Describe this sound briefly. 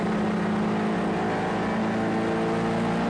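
MG ZR 105 race car's 1.4-litre four-cylinder engine running hard under load.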